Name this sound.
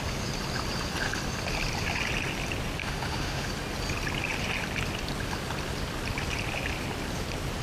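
kayak paddle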